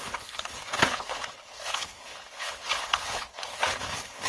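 A hand-held berry-picking rake combing through bilberry bushes: irregular rustling of leaves and twigs with short crackles and snaps. The sharpest snap comes about a second in.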